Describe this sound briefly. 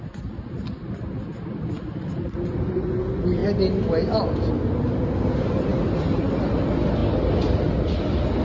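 Underground station ambience.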